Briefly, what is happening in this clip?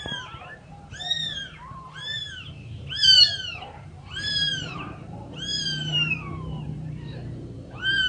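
Newborn kittens mewing.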